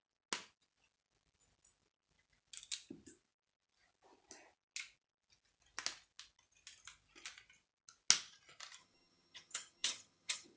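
K'nex plastic rods and connectors clicking and snapping together as pieces are fitted by hand: scattered sharp clicks, a few at first and coming thicker in the second half.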